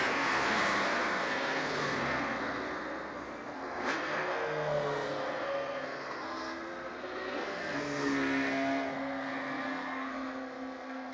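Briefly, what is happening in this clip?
Racing car engines revving and passing, their note rising and falling repeatedly.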